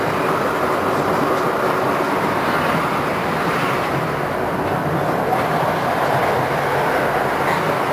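Konstal 105Na + 105NaD tram set running along the track, heard from inside the tram: a steady, continuous rumble of wheels on rails and running gear.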